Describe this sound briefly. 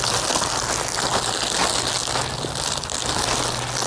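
QPR cold-patch asphalt mix pouring out of its plastic bag into a pothole: a continuous noisy pour with irregular crackles, along with the bag crinkling. A low steady hum comes and goes underneath.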